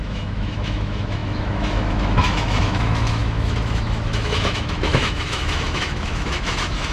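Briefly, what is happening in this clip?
A vehicle on the move.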